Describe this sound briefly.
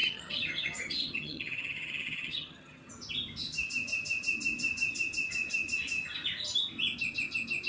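A small songbird singing continuously: fast trills, chirps and held whistled notes, one phrase after another with only brief pauses.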